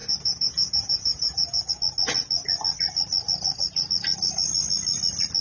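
An insect chirping steadily in a fast, even pulse of high-pitched chirps, about six a second. There is one faint click about two seconds in.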